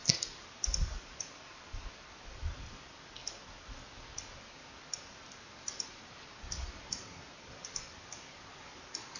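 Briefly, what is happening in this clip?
Computer mouse buttons clicking faintly and at irregular intervals, with a few soft low thumps among them.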